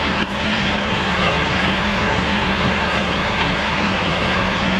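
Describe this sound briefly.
Crane truck's engine and hydraulic pump running steadily as the crane takes up the load, with a strong steady hum. The pitch steps slightly lower late on.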